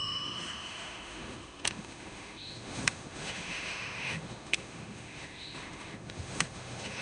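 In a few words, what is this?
motorboat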